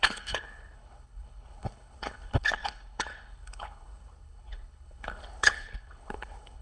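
Scattered light clicks and knocks from a plastic bucket and its handle as mixed MMA resin is poured out of it, about six sharp ones spread through, over a low steady hum.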